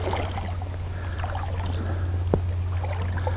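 Shallow creek water sloshing and trickling around a wading angler, with a steady low hum underneath. One sharp click comes about two-thirds of the way through.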